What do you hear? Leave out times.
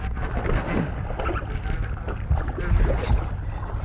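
A hooked bass thrashing and splashing at the water's surface beside a boat.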